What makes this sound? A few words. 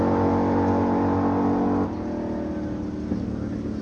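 race car engine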